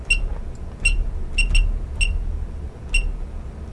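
Short high-pitched key-press beeps from a Horner OCS controller's touchscreen, about seven of them at irregular intervals, one for each tap on its on-screen numeric keypad while setpoints are entered.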